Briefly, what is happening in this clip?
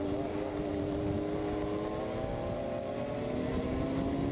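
Go-kart engines at racing speed, the pitch climbing steadily along the straights.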